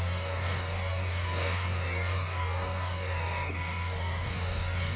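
A vehicle engine running steadily: an even low drone with a faint steady whine above it.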